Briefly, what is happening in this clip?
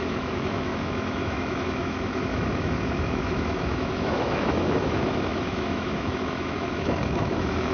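Small motor vehicle engine running steadily as it is ridden along.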